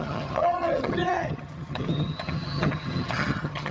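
Voices calling out with drawn-out, rising-and-falling pitch in the first second and a half, then the rolling of kick-scooter wheels over stone paving: a low rumble with sharp ticks and a thin, steady high whine, with wind on the microphone.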